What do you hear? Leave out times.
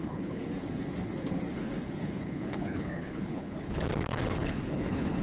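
Boeing 767-300ER landing, heard from inside the cabin: a steady rumble and hiss of engines and rushing air.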